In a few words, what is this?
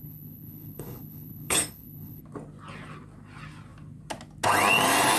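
hand mixer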